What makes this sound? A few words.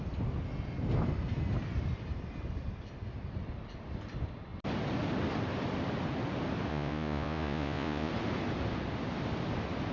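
wind and surf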